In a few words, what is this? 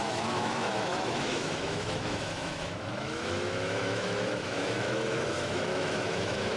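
car engine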